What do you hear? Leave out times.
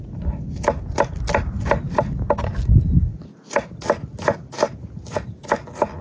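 Chef's knife chopping garlic cloves on a wooden cutting board.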